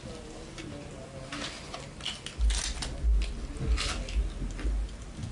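A person chewing food with the mouth closed: quiet wet mouth clicks and smacks at irregular moments, with a few soft low bumps in the middle.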